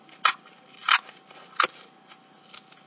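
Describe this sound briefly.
Scissors snipping through paper and card.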